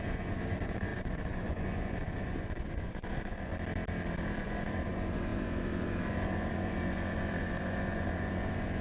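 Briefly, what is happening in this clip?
ATV engine running steadily at low trail speed as the quad crawls along a woods trail.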